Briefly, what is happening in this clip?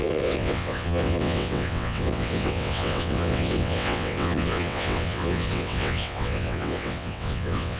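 A hand suction gun (gold sucker) working in a creek: water sloshing and splashing, with gravel and small stones clicking and rattling.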